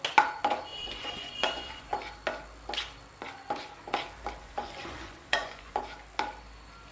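Wooden spatula stirring whole spices in hot sesame oil in a nonstick kadai, knocking against the pan about twice a second, with a faint sizzle underneath.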